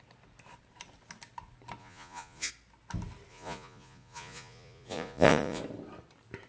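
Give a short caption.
Irregular light clicks and taps of steel combination pliers and stiff copper cable cores knocking against a steel socket back box.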